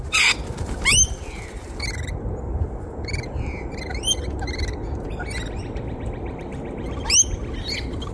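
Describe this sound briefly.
Birds at a seed feeder calling: many short, high chirps throughout.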